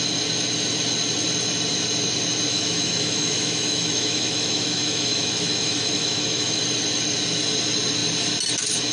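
Steady hiss and hum of a propane-oxygen glassworking torch burning with a small, pointed flame. A short run of sharp clinks comes about eight and a half seconds in.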